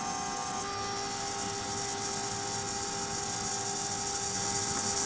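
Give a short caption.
CNC router spindle running at high speed while a small end mill cuts a slot into an aluminium plate: a steady whine of several tones over the noise of the cut.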